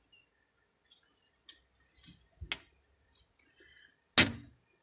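Hard plastic keyboard case being handled: a couple of small clicks, then one loud clack about four seconds in.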